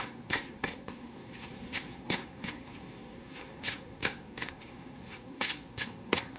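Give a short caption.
A deck of tarot cards being shuffled by hand.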